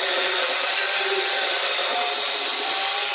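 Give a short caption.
Angle grinder converted into a mini chainsaw, its RYU chain running and cutting through a plank of Jati Belanda wood; the motor's steady whine dips and recovers in pitch as the chain bites.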